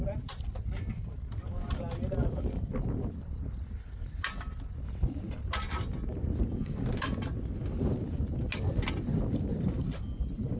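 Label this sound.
trowel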